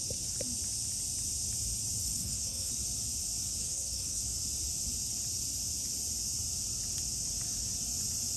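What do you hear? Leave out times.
Steady insect chorus, a continuous high buzz, over a low outdoor rumble.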